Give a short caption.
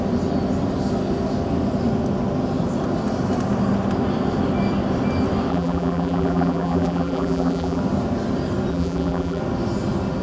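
Steady machinery drone: a constant hum with several held tones, with no change in level throughout.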